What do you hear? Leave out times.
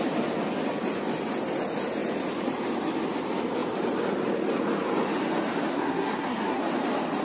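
Tractor-driven Bhaike paddy threshing machine running steadily at work, a continuous dense mechanical din.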